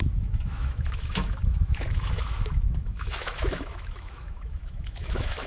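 A hooked redfish splashing and thrashing at the surface beside an aluminium flat boat, over a steady low rumble of wind on the microphone. There is a sharp knock about one and a half seconds in.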